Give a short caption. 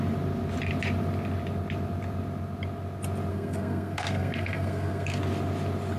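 A steady background hum with a few scattered sharp clicks.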